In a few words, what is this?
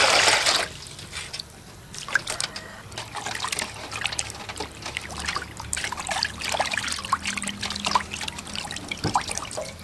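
pouring water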